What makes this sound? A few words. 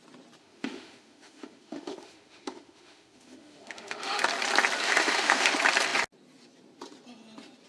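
tennis ball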